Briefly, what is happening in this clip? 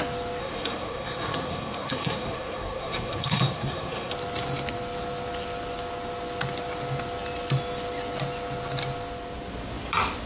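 A few light clicks of handling.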